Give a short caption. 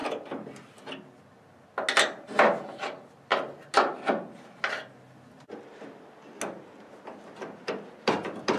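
Old wooden body framing of a 1929 Ford Model A being worked loose from the sheet-metal body: irregular knocks, creaks and scrapes of wood against metal.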